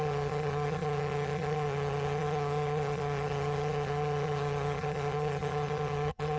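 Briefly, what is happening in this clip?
Steady electrical mains hum and buzz on the sound feed: a low drone with higher buzzing tones above it, unchanging in pitch.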